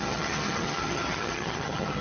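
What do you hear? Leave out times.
GWR Class 166 Networker Turbo diesel multiple unit departing.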